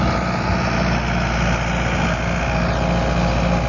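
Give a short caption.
Fiat 766 tractor's diesel engine running steadily under load while it drives an Agram rotary mower through tall grass.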